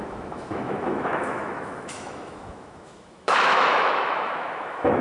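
Gunfire and blasts from street fighting, echoing among city buildings. There are three sharp reports: one about a second in, a louder one about three and a half seconds in, and another near the end. Each trails off in a long rolling echo, with a few fainter cracks between the first two.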